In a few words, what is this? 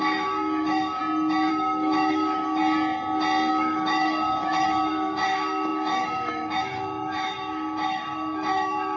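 bell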